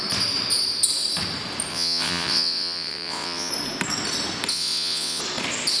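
Basketball being dribbled and sneakers squeaking on a hardwood gym floor, with frequent short, high squeaks and repeated ball thumps.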